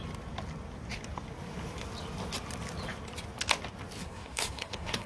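A package of about 10,000 honeybees humming steadily in its wooden, screened shipping box. From about two and a half seconds in, a run of sharp clicks and scrapes comes from the box's wooden lid as it is worked loose.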